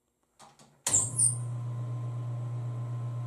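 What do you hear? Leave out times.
Metal lathe switched on.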